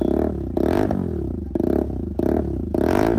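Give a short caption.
Hero Karizma XMR 210's single-cylinder engine revved in quick repeated throttle blips, each rising and falling in pitch, through a newly fitted aftermarket R1M-style silencer.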